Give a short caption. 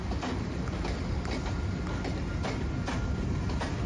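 Charter train hauled by Class 37 and Class 50 diesel locomotives pulling out.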